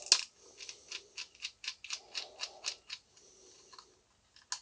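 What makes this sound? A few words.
screwdriver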